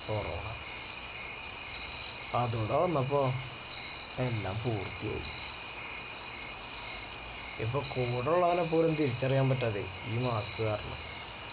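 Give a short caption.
A steady, unbroken high-pitched insect chorus, like crickets. Several times it is joined by people's voices talking in short stretches.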